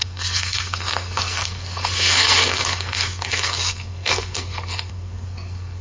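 A paper biscuit packet crinkles as crushed digestive biscuit crumbs are shaken out of it into a glass bowl, in a run of crackly rustles and small clicks. One sharp click comes a little before four and a half seconds in, and it falls quiet near the end.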